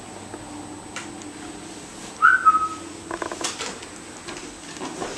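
A toddler's short high-pitched vocal call, about two seconds in, falling slightly in pitch, with a few light knocks of toys around it.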